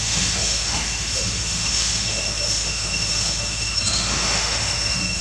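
Steady forest background: a constant high hiss with two steady high-pitched whining tones over a low rumble, and one short high chirp about three and a half seconds in.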